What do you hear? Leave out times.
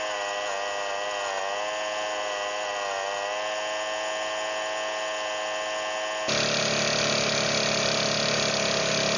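Homemade wooden buckwheat thresher belt-driven by a Kentavr 1081D diesel walk-behind tractor, running steadily with a mechanical whine as sheaves are fed through.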